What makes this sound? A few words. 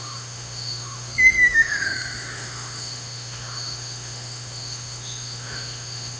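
kingfisher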